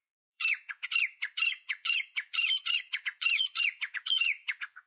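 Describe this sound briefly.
Grey francolin calling.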